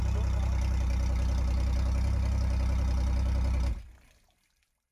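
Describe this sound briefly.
Mercury Optimax 75 hp three-cylinder direct-injection two-stroke outboard idling steadily at about 750 rpm while cooling liquid is run through it for winter storage.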